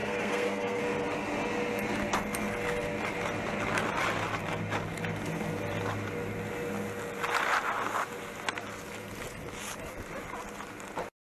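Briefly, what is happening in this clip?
Chairlift top-station machinery running: a steady mechanical hum with several fixed tones that grows louder as the chair passes under the station and its bull wheel.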